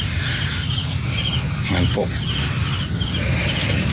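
Insects chirping steadily in the background, a high, even pulsing that repeats a few times a second.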